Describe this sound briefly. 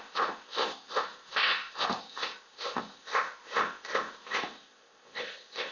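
Kitchen knife chopping green onions finely on a wooden cutting board.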